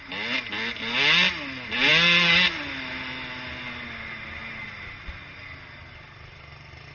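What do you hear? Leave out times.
Off-road motorcycle engine revving up and down while riding a rough dirt track, its pitch rising and falling repeatedly.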